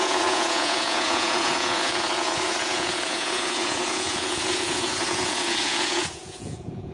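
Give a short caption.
Hopper spray gun running on compressed air, blowing texture coating onto a wall.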